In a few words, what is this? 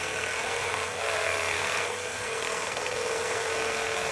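pole saw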